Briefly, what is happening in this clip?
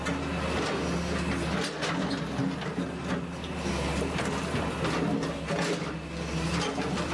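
Crawler excavator's diesel engine running steadily, with irregular crunching and clattering of broken brick and concrete as the bucket digs into and drops the rubble.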